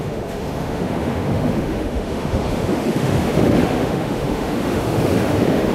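Ocean waves washing in a low, steady rush that swells and eases every second or two.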